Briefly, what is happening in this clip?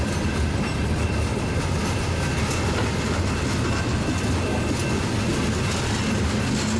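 Loaded coal cars of a freight train rolling steadily past at close range: a continuous low rumble of steel wheels on rail, with irregular clicking and clacking over the rail joints.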